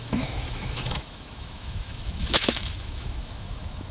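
A golf iron striking the ball on a punch shot out from under a tree: a single sharp, crisp crack about two and a half seconds in.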